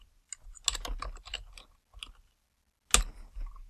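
Typing on a computer keyboard: a quick run of keystrokes, then a pause and one louder click about three seconds in.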